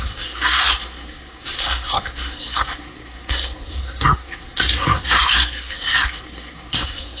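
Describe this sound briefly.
Wet, soapy sponges being squeezed and kneaded by hand in a sink of water.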